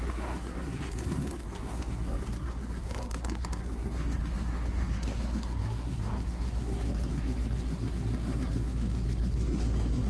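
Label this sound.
car engine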